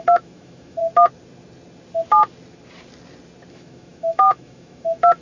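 Five touch-tone (DTMF) key tones from a Ford Mach-E's touchscreen phone keypad, each key press giving a brief lower beep followed by the two-note dial tone. The digits 2, 1, 7, 4, 2 are keyed, entering a five-digit recall number into an automated phone menu.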